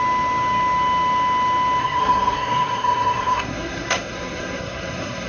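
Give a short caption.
A steady, high-pitched audio test tone modulating a radio transmitter, shown as an envelope on a Heathkit SB-610 monitor scope.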